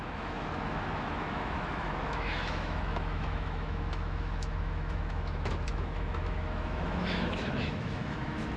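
A large diesel truck engine idling steadily while road traffic passes. The traffic noise swells through the middle and eases near the end. A few sharp clicks and knocks come from metal equipment lockers being handled.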